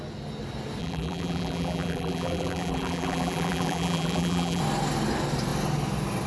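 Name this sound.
myna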